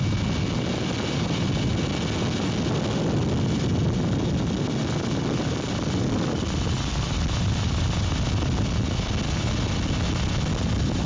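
Helicopter rotor and engine running steadily, heard from on board: a constant low rumble with no change in pitch.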